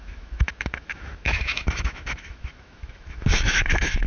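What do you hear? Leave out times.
Fingers scraping and rubbing on the GoPro's housing, with many sharp clicks and knocks, as the camera is handled and re-angled on its mount.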